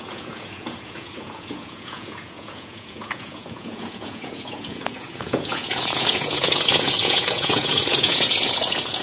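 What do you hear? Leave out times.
Cold tap water pouring from the inlet into the wash tub of an Artel TG-100 FP top-loading washing machine as it fills.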